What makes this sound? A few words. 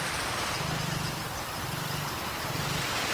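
ocean waves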